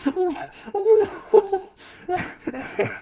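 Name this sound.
laughter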